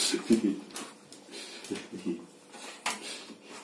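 A small wet dog rolling and rubbing itself on a towel laid on a tile floor, drying itself after a bath: irregular fabric rustling and scuffing with a few sharp knocks and clicks on the tiles.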